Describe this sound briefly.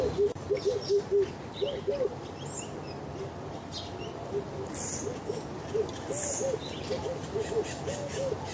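A dove cooing: runs of short, soft notes that rise and fall.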